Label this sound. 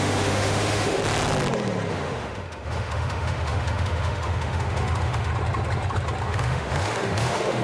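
diesel engine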